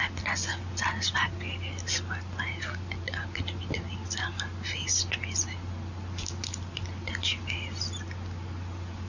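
Close-miked ASMR whispering with wet mouth clicks and crackles, over a steady low hum. The mouth sounds die away near the end.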